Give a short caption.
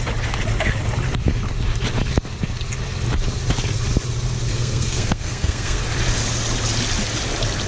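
Off-road vehicle's engine running with a steady low drone as it wades through river water, the wheels churning up a constant rushing and splashing.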